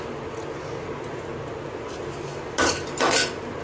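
A steel spoon knocking and scraping against a steel bowl and pan while ground dry-fruit mixture is scooped into the bowl to measure it: two short clinks about three seconds in, the second trailing into a brief scrape.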